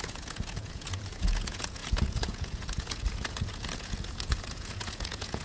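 Wood fire crackling: dense, irregular sharp pops and snaps over a soft low rumble.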